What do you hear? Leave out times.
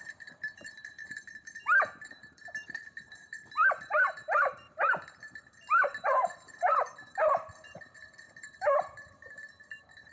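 Crossbred scent hounds baying on the trail of a hare, in short clusters of bays.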